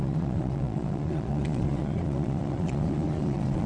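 Steady cabin noise inside a Boeing 767-300 airliner: the even rumble of the engines and airflow with a low hum, and a couple of faint clicks.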